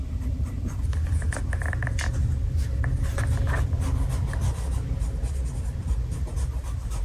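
Cardboard moving box being handled on a carpeted floor: scratching, rubbing and light scraping against the cardboard, with the box shifted and turned.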